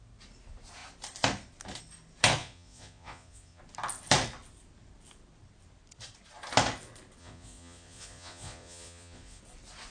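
Plastic ball-track cat toy clattering as a cat bats the ball around its track: four loud clacks a second or two apart, with lighter rattling and ticking between and after them.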